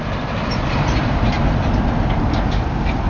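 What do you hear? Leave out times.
Heavy trucks driving past on the highway.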